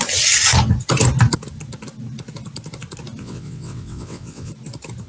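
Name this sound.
keyboard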